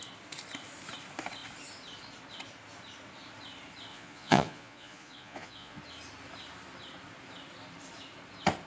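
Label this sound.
hole punching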